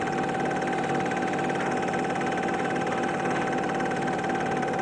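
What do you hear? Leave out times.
Super 8 film projector running.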